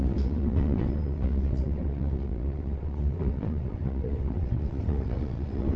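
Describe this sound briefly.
An electric commuter train pulling out and running, heard from inside the carriage: a steady low rumble with the clack of wheels over rail joints.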